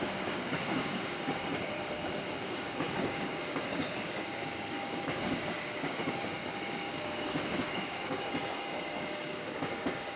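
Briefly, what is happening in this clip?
Diesel-hauled passenger train passing close by.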